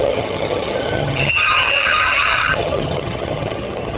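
A two-way fire radio gives a loud burst of crackling static with a few steady tones, about a second long, starting with a sharp click about one and a half seconds in. Under it runs the low, steady hum of an engine.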